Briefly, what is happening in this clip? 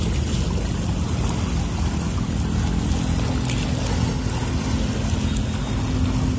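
Steady low drone of a ship's engine with a constant wash of water and wind noise, heard from aboard the vessel.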